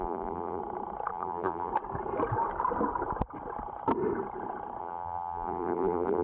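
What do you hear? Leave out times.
Muffled underwater sound picked up by a submerged camera.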